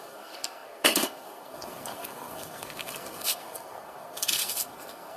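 Scattered clinks and knocks of a stainless steel cooking pot and a knife, with short crisp scrapes as fruit is peeled with the knife over the pot; the loudest knock comes about a second in.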